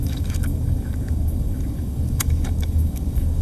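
Small clicks and light rattles of hands clipping a crappie onto a handheld fish scale, the sharpest click about two seconds in, over a steady low rumble.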